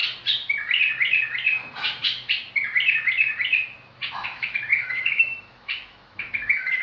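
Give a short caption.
Bulbul singing on and on.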